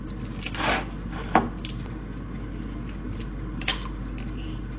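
An egg being tapped on a bowl's rim and its shell cracked open: a few light, sharp taps and cracks, over a low steady hum.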